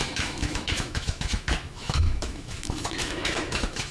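A tarot deck being handled and shuffled in the hands: a run of faint, quick card clicks and slaps, with a louder soft thump about two seconds in.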